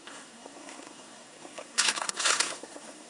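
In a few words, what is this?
plastic bag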